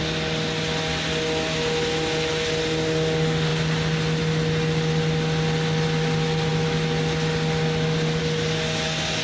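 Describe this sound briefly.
JLSD1500 sawdust machine and its production line running.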